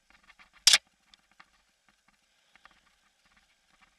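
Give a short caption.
Action camera rattling in its mount on a mountain bike riding over rough dirt singletrack: faint, irregular clicking and knocking.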